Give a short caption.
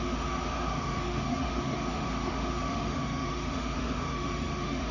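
Hydro jetter's engine-driven high-pressure pump running steadily at constant speed, an even drone with a steady high whine over it.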